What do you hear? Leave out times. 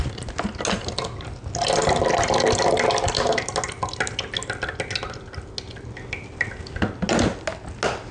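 Fresh pear juice trickling and dripping from a Nama slow juicer into a plastic pitcher.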